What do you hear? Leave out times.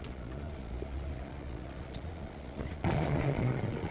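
Airport terminal background.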